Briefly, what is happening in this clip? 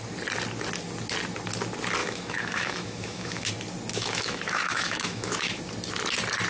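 Spoon stirring ice cubes in a glass of lemonade.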